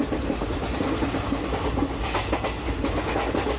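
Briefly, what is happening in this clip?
Wheels of an Indian Railways ICF passenger coach running over the rails, heard from on board: a steady rumble with a continuous run of track clicks and clatter.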